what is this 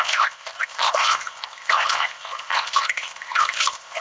Foley, Street, Water, Washing, Plastic Drum
Street, Brighs, Knife, Water, Countryside, Close, Metal, Free, Plasticdrum